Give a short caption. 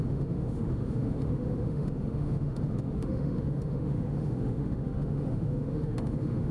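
Airbus A330 cabin noise on the descent to landing, heard beside the wing: a steady jet-engine drone and rush of air.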